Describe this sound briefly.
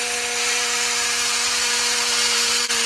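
Small electric motor and gearbox of a model two-wheel tractor's winch, whining steadily as it reels in the line.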